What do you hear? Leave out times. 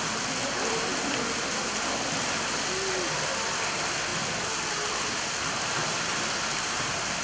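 Steady rushing of running water, an even wash with no breaks.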